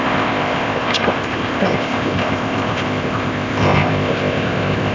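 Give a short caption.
International Harvester farm tractor engine running steadily as it pulls a loaded silage dump trailer.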